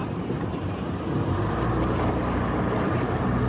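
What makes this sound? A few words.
boat engine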